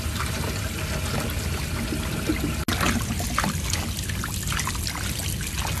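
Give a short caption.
Tap water running steadily into a basin of leafy greens while hands rub and swish the leaves in the water.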